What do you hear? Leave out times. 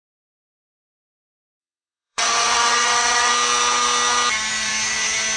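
Electric detail sander with a triangular pad, running and sanding a wooden door threshold.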